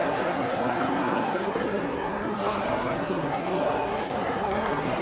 Small hall ambience at Opole main train station. There was a large group of people at the moment of recording. Gear used: Sony PCM-D100.